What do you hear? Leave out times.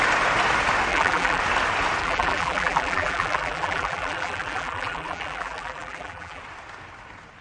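Applause.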